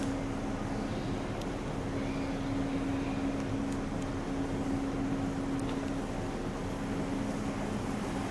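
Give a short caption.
Steady low drone of a car ferry's engines and machinery heard inside the passenger deck, a constant hum with two held tones.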